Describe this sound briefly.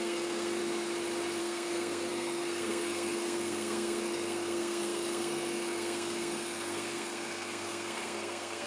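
Steady mechanical hum and whir of running machinery, with a low throb pulsing regularly underneath and a high hiss.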